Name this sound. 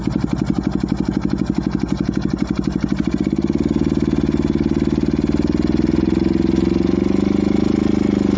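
motorcycle engine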